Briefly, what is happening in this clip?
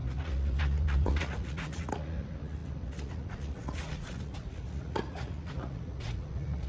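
Tennis balls struck by rackets on an outdoor clay court.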